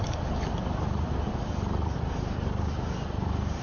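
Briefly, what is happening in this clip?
Calico cat purring steadily at close range, the low purr swelling and easing with each breath.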